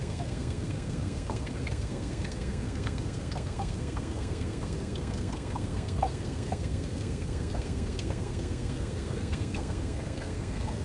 Forêt d'Éperlecques, France - Corbeaux D'Eperlecques
Corbeaux dans clairière forêt d'Eperlecques, en hiver.
11 February, ~18:00